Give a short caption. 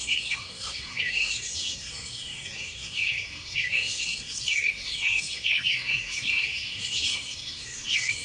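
Spring dawn chorus: many songbirds chirping and singing over one another, dense and unbroken.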